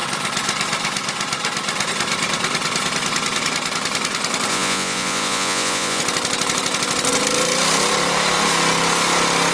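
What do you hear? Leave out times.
Honda E1500 generator's engine running steadily, just started on full choke after its carburettor was cleaned.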